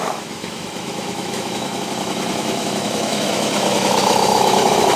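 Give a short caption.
Lawn-Boy 5247 two-stroke push mower engine running under load while mowing.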